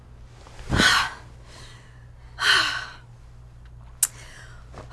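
A woman's heavy breathing during sex: two loud breathy gasps about a second and a half apart, a short sharp click, then another gasp starting near the end.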